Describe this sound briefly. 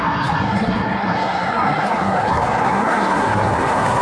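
Road traffic.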